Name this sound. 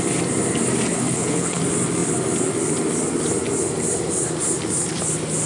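insects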